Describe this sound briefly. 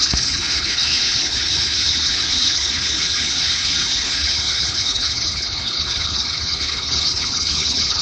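Wheel loader's diesel engine running steadily as it pushes snow with its bucket, with a steady hiss over it.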